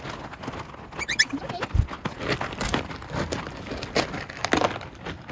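Pellet litter in a potty tray crunching and rattling in irregular bursts as puppies are set down in it and shuffle across it, with a dull bump about one and a half seconds in. A brief high puppy squeak sounds about a second in.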